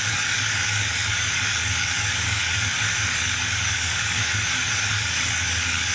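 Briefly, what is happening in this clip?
Piper Warrior's Lycoming O-320 four-cylinder engine and propeller running steadily in flight, under a loud, even rush of air over the airframe.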